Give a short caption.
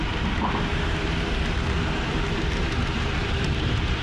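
HO scale model trains running on layout track, a steady rushing noise.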